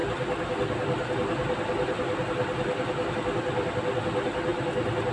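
Steady mechanical hum with one held tone and an even hiss behind it, unchanging throughout.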